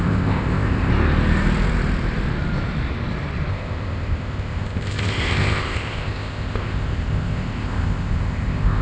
Dayong Rd., Yancheng Dist. - Dogs barking
Traffic Sound, Dogs barking, In the Square